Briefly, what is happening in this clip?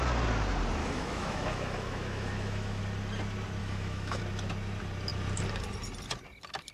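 Car engine and road noise as a car drives at night.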